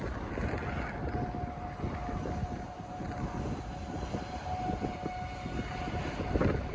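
Strong wind buffeting the microphone in a low, fluttering rumble, with a thin steady tone held from about half a second in until near the end, where a loud gust flares.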